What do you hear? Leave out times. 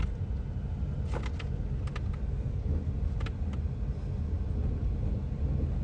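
Steady low rumble of a car's tyres and running gear heard from inside the cabin while driving over a rough, bumpy road.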